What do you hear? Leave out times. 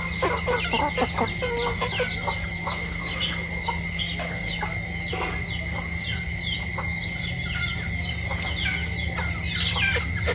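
A small flock of free-range chickens clucking and calling while they peck at scattered rice on concrete, with many quick sharp ticks and a few louder short calls. A steady high tone runs underneath.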